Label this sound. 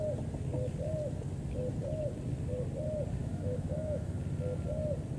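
spotted dove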